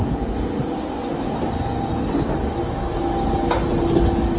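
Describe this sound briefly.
A New York City subway train running on the tracks.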